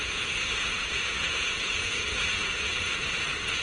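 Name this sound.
car wind noise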